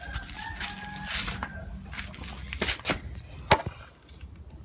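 Metal motorcycle parts and tools being handled during a swing-arm fit: a stretch of scraping, then a few sharp knocks and clicks a little under three seconds in and again near four seconds.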